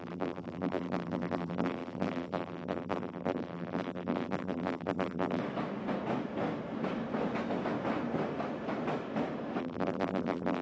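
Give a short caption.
London Underground 1983 Tube Stock train running.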